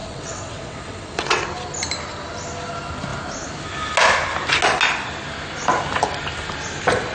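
Metal hand tools and chainsaw parts clinking and knocking as a gasoline chainsaw is taken apart by hand. About six sharp separate clinks, the loudest cluster about four to five seconds in.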